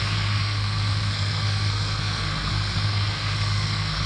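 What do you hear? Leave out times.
Van's RV-7 light aircraft in flight.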